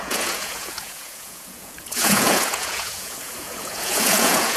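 Small waves washing in over a pebble shore in shallow water, with two louder surges about two seconds apart, the second near the end.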